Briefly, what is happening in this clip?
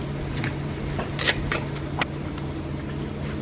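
A knife scraping peanut butter across a crisp puffed rice cake.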